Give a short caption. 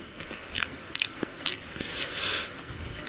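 Close-miked eating by hand: wet chewing and irregular sharp smacks and clicks from the mouth.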